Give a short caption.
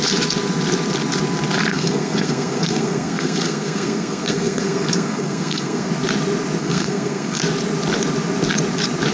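Footsteps on dry fallen leaves and twigs: irregular small clicks and crunches.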